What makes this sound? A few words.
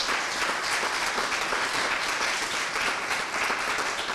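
applause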